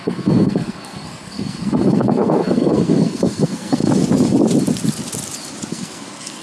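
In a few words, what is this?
dog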